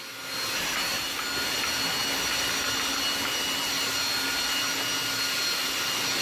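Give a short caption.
Electric drill boring into a block of wood with a spade bit, its motor whining steadily under load.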